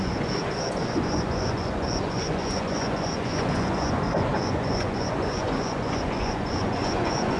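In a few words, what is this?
insect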